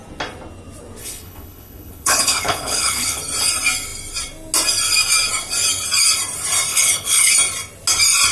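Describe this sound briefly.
Metal spatula scraping back and forth over a flat metal tawa, spreading oil across the griddle.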